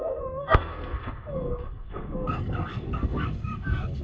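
Podenco hounds giving tongue on a running rabbit: repeated wavering, high yelping cries that grow busier toward the end. A single sharp bang about half a second in is the loudest sound.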